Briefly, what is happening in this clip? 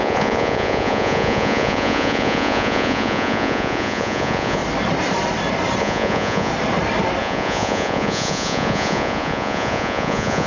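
CrossCountry InterCity 125 (HST) passing close by, the MTU diesel engines of its class 43 power cars running.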